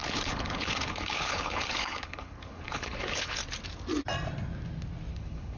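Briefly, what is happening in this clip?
Stainless steel camp cookware clanking.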